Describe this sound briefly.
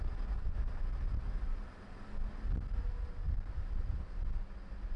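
Wind buffeting a camera microphone on a moving vehicle, as a loud, gusting low rumble with the drone of the vehicle and its tyres on gravel underneath.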